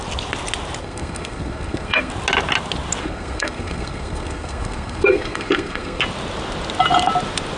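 Scattered sharp clicks and clinks from seasoning a cast-iron Dutch oven of duck stew. Near the end come two metallic clinks with a short ring as the cast-iron lid is set on the pot.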